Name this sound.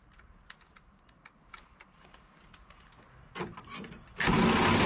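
angle grinder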